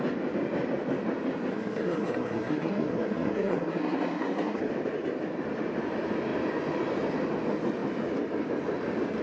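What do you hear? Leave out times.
CN freight train's tank cars and gondolas rolling past close by, a loud, steady noise of steel wheels on the rails that does not let up.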